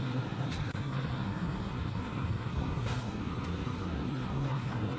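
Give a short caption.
Volvo 235EL excavator's diesel engine running.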